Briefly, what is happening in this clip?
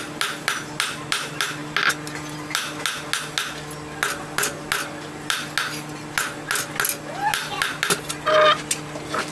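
Hand hammer beating a steel knife blank on a steel-post anvil, drawing out and shaping the blade.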